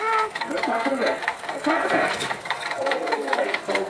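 Men's voices talking over a small tractor engine idling steadily.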